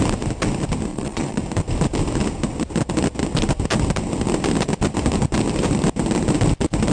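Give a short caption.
Aerial fireworks going off in a rapid barrage of bangs and crackles.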